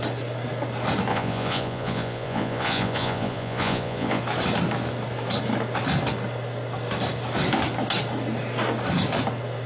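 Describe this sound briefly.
Sewer inspection camera's push cable being fed down a sewer line: irregular clicks and knocks as the cable and camera head advance, over a steady low hum.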